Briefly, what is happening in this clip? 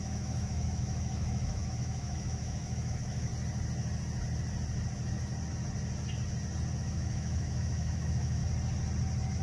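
Steady low hum of an idling engine that holds unchanged throughout, with a steady high-pitched hiss above it.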